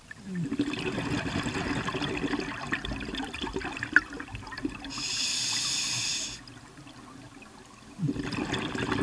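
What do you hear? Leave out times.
Scuba diver breathing through a regulator underwater.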